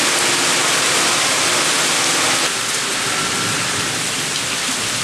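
Heavy rain falling steadily, an even hiss of water on the ground and surfaces, dropping suddenly in level about halfway through.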